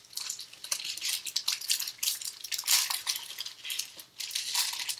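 A trading card pack wrapper being torn open and crinkled in the hands: a run of quick, faint crackling rustles.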